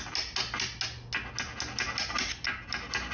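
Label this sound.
utility knife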